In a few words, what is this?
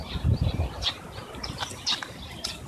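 bird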